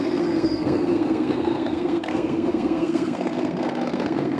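A truck's engine running under way, heard from the cab with a steady pulsing drone. A thin high whine slides down in pitch over the first couple of seconds.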